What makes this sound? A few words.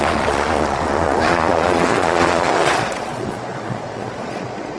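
ocean waves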